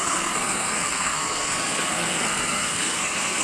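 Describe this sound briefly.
Eurofighter Typhoon's twin EJ200 turbofan engines running as the fighter taxis, a loud steady rush with a high whine that slowly rises and falls in pitch.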